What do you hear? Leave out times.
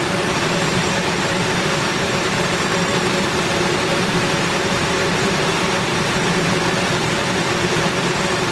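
A-10 Thunderbolt II's twin General Electric TF34 turbofan engines running steadily: a constant jet roar with a high, even whine.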